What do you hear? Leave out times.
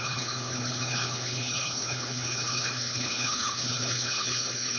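Small engine of a backpack motorized mist-blower sprayer running steadily: a constant drone under a strong high hiss.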